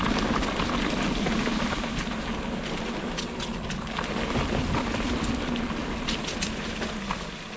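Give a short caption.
Mountain bike rolling down a leaf-covered dirt trail: knobby tyre noise and crunching leaves, with a low hum that swells and fades as the speed changes and scattered short rattles over bumps. Wind buffets the microphone throughout.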